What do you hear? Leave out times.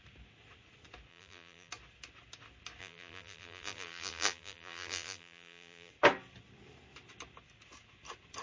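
Small clicks and rattles of carburetor parts being handled as the top of a Carter Thermoquad carburetor is worked off, with four louder knocks spread through.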